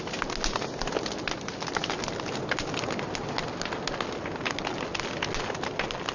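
Campfire crackling: irregular sharp pops and snaps over a faint hiss, with one louder pop about two and a half seconds in.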